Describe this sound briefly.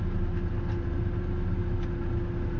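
Kubota tractor's diesel engine running steadily while towing a trailer, its even note shifting in pitch a few times.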